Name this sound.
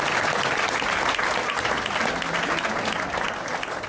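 applause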